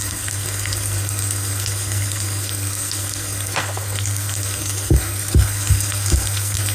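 Chopped herbs for ghormeh sabzi frying in oil in a nonstick pan: a steady sizzle over a low hum. From about four and a half seconds in, a silicone spatula stirs the herbs, giving several soft knocks against the pan.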